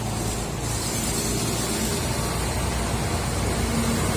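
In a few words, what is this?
vehicle engine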